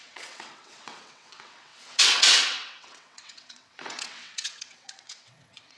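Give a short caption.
Hand-tool handling noises.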